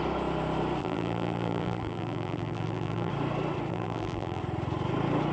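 Small motorbike engine running steadily at an even speed, with an even pulse and a background hiss of road noise.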